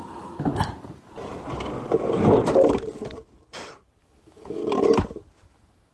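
Large rocks being handled on a small truck's cargo bed and lowered onto dirt: rough scraping of stone, loudest about one and a half to two and a half seconds in and again about four and a half seconds in.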